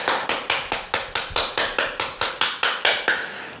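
The skin side of a halved pomegranate being smacked over a bowl to knock out its seeds: a quick, even run of sharp taps, about five a second, that stops about three seconds in.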